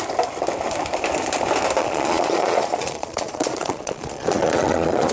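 Lumpwood charcoal clattering and rattling as it is tipped onto hot coals in a small barbecue grate, in several pours.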